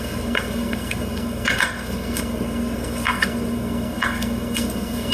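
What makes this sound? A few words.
spoon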